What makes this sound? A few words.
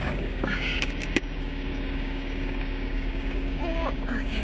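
car engine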